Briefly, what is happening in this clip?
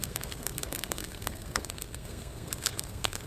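Campfire of dry sticks and branches burning: a steady rush of flame with many sharp, irregular crackles and pops.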